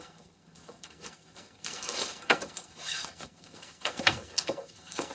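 Rustling and handling noises of things being packed into an open hard-shell suitcase, with a wire coat hanger among them. The noises come as a string of separate short rustles, with two sharp clicks about two and four seconds in.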